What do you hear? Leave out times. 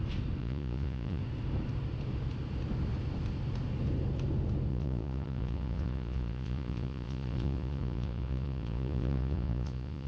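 A fishing boat's engine running steadily as a constant low drone, with wind and water rushing along the hull, and scattered light clicks and knocks from the deck.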